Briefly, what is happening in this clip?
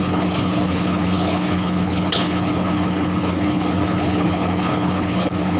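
A steady low mechanical hum carries on under a long metal ladle stirring, scraping and knocking against a large steel kadhai of onions and masala frying in oil.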